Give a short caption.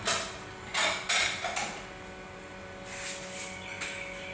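Scattered knocks and clatter of things being handled.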